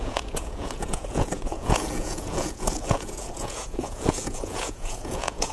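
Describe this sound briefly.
Frozen ice being chewed close to the microphone.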